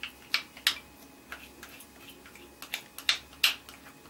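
Plastic spatula tapping and scraping against the rim of a small bowl as yogurt is scooped out into a glass mixing bowl. About ten light, irregularly spaced clicks, the sharpest about a second and three and a half seconds in.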